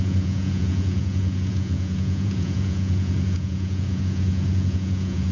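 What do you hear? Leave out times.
Chopped onion and green pepper sizzling in a pot, stirred with a wooden spoon, with a few faint clicks of the spoon against the pot. A loud, steady low hum runs underneath and is the loudest sound.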